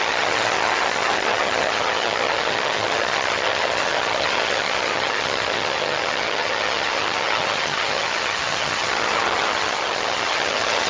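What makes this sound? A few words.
aircraft engine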